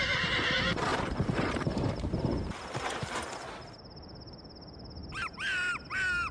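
A horse whinnies loudly, then hooves gallop for about three seconds. After that, crickets chirp steadily, and four short, falling calls sound near the end.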